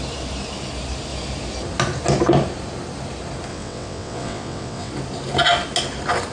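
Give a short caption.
Kitchen handling sounds around a small electric waffle-cup maker: its lid being worked and a baked waffle cup lifted out onto a plate, heard as a few separate clusters of clinks and knocks of utensils and dishes.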